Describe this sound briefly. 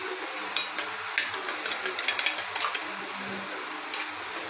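Scattered sharp clicks and taps of kitchen utensils, in short clusters, over a steady background hiss.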